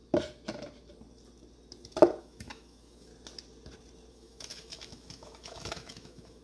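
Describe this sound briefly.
Kitchen knife cutting through watermelon onto a wooden cutting board.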